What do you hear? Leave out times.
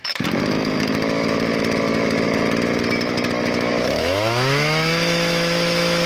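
Komatsu Zenoah G2K 26cc two-stroke brush cutter engine.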